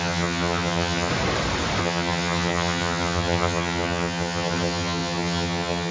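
Steady rush of flowing water from a mountain stream or waterfall, an even hiss with no breaks.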